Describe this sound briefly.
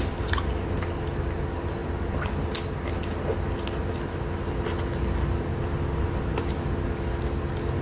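Close-miked eating by hand: chewing and squishy mouth sounds with scattered small clicks and taps as roasted chicken and rice are handled, over a steady background hum.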